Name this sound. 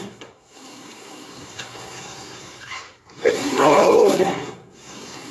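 breathing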